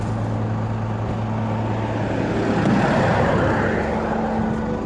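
Van door latch clicking open about three seconds in, followed by a rustling noise. A steady low hum runs underneath and stops just before the click.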